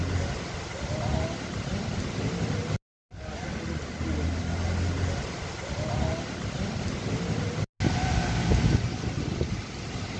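Heavy rain and strong wind make a steady rushing hiss, with traffic passing on the wet road. The sound drops out briefly twice.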